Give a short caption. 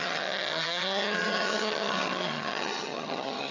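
A pack of racing scooters revving hard through a bend and accelerating away, several engine notes rising and falling over one another.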